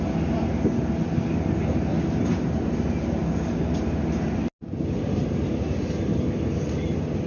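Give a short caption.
Steady low rumble of a large passenger ship's engines under way, heard from its open deck and mixed with wind on the microphone.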